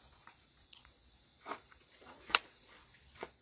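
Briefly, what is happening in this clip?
Footsteps rustling and crackling through dry grass and brush, with scattered sharp clicks.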